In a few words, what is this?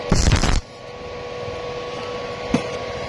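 welding arc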